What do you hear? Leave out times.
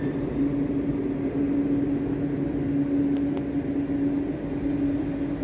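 A vehicle running with a steady humming tone over a rushing noise.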